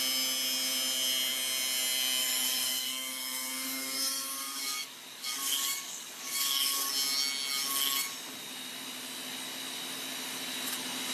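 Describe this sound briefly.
Electric woodworking power tool running with a steady motor hum while it works wood, with a rasping, rubbing noise over the hum.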